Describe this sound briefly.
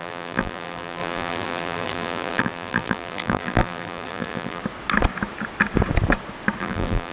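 Irregular clicks and knocks of a via ferrata climber's metal gear against the steel safety cable and iron rungs, with hands and feet scuffing the rock, over a faint steady hiss.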